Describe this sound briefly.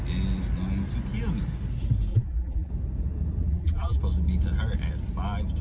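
Steady low rumble of road and engine noise inside the cabin of a moving car.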